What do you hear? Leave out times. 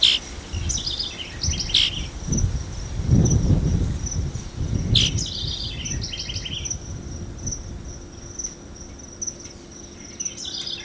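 A steady, high-pitched insect trill.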